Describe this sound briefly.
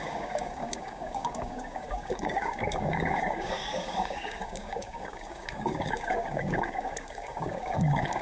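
Scuba diver's regulator breathing heard underwater: surges of bubbling exhaust bubbles alternating with quieter hissing stretches, in a slow, uneven cycle.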